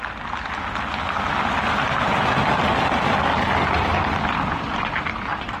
Sound effects > Vehicles
an electric vehicle driving by